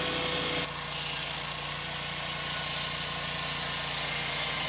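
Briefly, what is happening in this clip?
Lucas Mill portable swing-blade sawmill: its engine running steadily at full speed while the circular blade cuts along a log, taking off a slab.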